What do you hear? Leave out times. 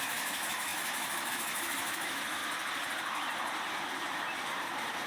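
Ride-on miniature park train rolling along its small-gauge track, heard from aboard: a steady running noise of the train and its wheels on the rails.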